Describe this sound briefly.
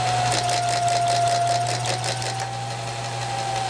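Homemade camstopper hit-and-miss engine being turned over by a belt-driven motor, unlatched with its cam turning again at the lower speed. A steady whine that wavers slightly in pitch runs under a fast mechanical clicking from the cam gear, which comes and goes in spells.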